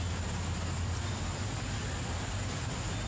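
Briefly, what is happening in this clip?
Outdoor ambience with a steady low rumble.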